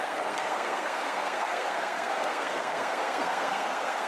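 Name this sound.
stream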